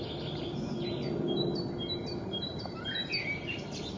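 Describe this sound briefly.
Wild songbirds singing faintly in two passages of chirps, rising notes and quick repeated notes.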